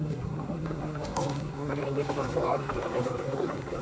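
A small boat's motor running at a steady pitch, a low hum, with brief voices over it about two seconds in.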